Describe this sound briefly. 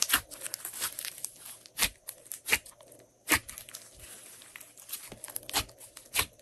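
Slime being squeezed and worked in plastic piping bags: a dense run of irregular crackles, pops and crinkles with short pauses.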